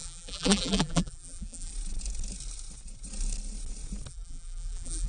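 Dirt bike engine running at low revs on a slow, rocky downhill, under frequent knocks and rattles of the bike jolting over stones. About half a second in there is a loud scraping rush lasting about half a second.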